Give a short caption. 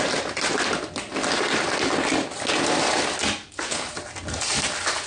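Crinkling and rustling of a bundle of sealed paper-and-plastic medical supply packets being handled, irregular.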